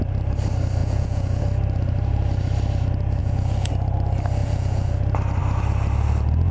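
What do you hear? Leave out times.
Yamaha FJR motorcycle's inline-four engine running at a steady cruise, heard with wind rush from a camera on the bike.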